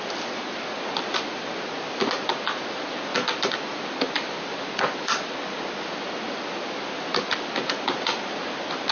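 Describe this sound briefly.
Calculator keys being pressed to add up totals: short, sharp clicks in irregular runs with pauses between, over near silence.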